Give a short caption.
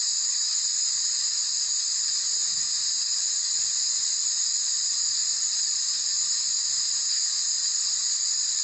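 Steady, high-pitched white-noise hiss with no low rumble.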